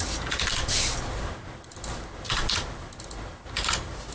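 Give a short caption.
Typing on a computer keyboard: faint, irregular key clicks in short runs.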